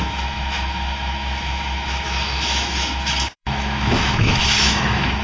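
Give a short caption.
Plywood shipping crate being taken apart by hand: scattered knocks and thumps of loose wooden panels.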